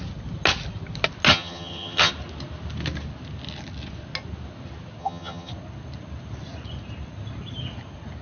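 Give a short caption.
Machete chopping into a coconut's husk.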